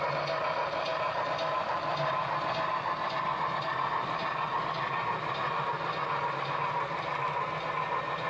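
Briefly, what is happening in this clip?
Model steam locomotive hauling a string of hopper cars, the train rolling steadily along the track past the listener.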